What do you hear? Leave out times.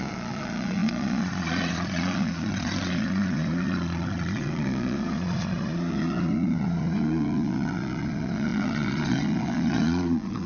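Suzuki Samurai 4x4's engine revving up and down under load as it climbs over dirt mounds, its pitch rising and falling again and again.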